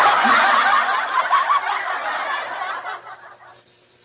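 Laughter lasting about three and a half seconds, coming in right after a sharp click and trailing off shortly before the end.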